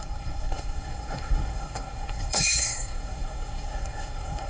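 A single sharp metallic clank with a brief ringing about two and a half seconds in, amid faint handling noise; the sound cuts off abruptly near the end.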